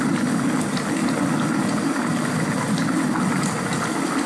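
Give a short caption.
Pot of cubed potatoes and meat boiling hard in water, a steady bubbling.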